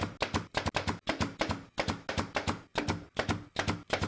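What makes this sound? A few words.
staple gun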